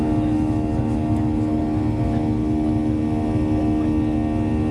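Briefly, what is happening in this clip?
Boeing 737-800's CFM56-7B jet engines heard inside the cabin: a steady drone with a strong, unchanging hum over a low rumble.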